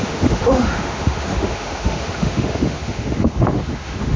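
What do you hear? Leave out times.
Wind rumbling and buffeting on a handheld phone's microphone outdoors, with irregular low knocks and bumps from handling and walking.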